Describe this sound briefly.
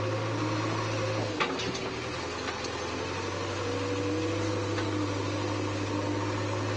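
JCB backhoe loader's diesel engine running steadily, heard from inside the cab, with a whine that rises and falls again and again as the backhoe arm digs.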